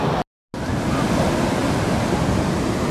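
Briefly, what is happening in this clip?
Heavy ocean surf breaking and washing up the beach in a continuous dense rush of foam and water.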